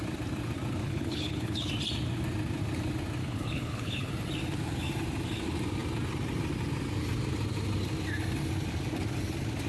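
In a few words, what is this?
vehicle engine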